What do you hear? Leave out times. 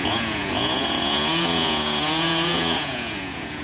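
Petrol chainsaw cutting a log. Its engine revs up and down in repeated bursts and drops back to a lower, steadier note between cuts.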